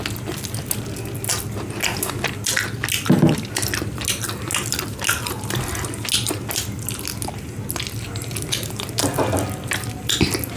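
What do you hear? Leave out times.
Close-up eating sounds: chewing and lip smacks on mouthfuls of whole chicken curry and rice eaten by hand, a run of many sharp, irregular wet clicks.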